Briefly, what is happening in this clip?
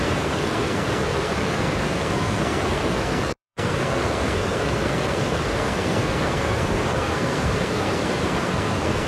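Stream cascading over rocks.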